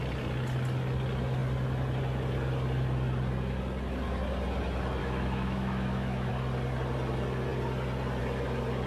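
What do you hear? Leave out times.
A boat engine running steadily at close range, a low even hum that holds for the whole stretch, with water churning.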